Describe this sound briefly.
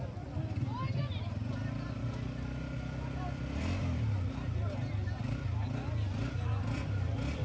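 Busy street-market ambience: a steady low engine rumble with people talking in the background.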